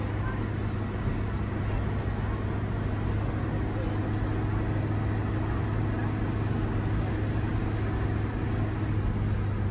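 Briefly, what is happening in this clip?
Engine drone and tyre noise of a moving taxi, heard inside its cabin.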